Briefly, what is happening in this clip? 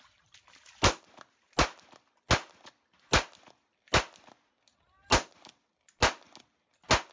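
Semi-automatic pistol firing a USPSA Limited-division stage.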